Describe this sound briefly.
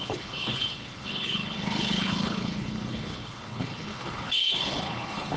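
Road traffic: motorcycle and machine engines running.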